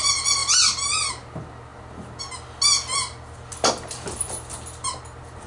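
Dog's squeaky toy squealing again and again as it is chomped and shaken: a long wavering squeal at the start, then shorter bursts. A single sharp knock falls about three and a half seconds in.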